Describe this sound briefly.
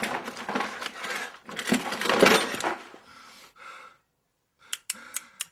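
A person panting heavily.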